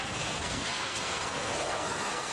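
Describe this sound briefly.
Airbus A320-232 jet with IAE V2500 turbofans, its engines running steadily on final approach.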